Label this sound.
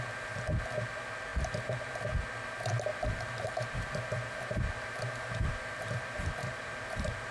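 computer keyboard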